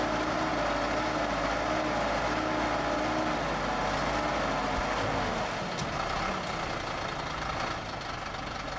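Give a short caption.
Dump truck engine running at raised, wavering revs while the tipper bed is raised to dump soil.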